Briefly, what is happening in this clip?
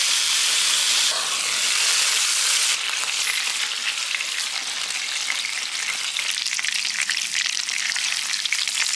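Scattered clicks and crinkles of food packaging being handled.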